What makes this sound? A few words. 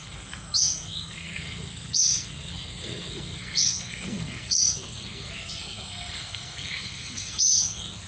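bird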